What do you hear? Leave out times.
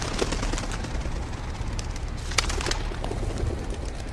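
Pigeons cooing.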